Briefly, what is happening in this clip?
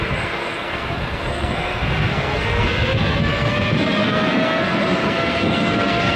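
Air India Boeing 787 Dreamliner's twin turbofan engines spooling up to takeoff power.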